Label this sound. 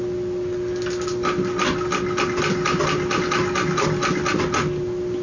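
sewing machine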